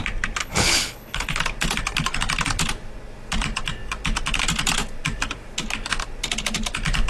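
Typing on a computer keyboard: quick runs of key clicks, with a short pause about three seconds in.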